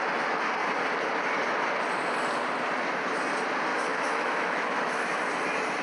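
Freight train autorack cars rolling past, a steady rolling noise of steel wheels on the rails.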